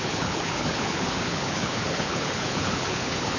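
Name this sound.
river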